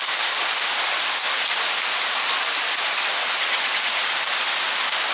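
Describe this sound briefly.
Steady rain falling, an even hiss with scattered individual drops ticking sharply here and there.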